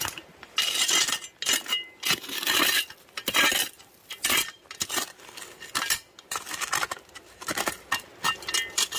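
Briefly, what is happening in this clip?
Irregular clinks and knocks of metal camp cookware and utensils being handled, in quick clusters with short pauses between them.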